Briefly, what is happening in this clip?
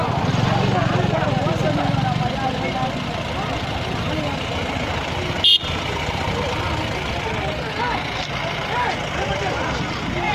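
Many people talking and calling out at once over a truck engine running steadily.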